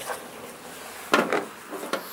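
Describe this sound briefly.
Needle-nose pliers and fingers working a spring out of a plastic mower drive assembly.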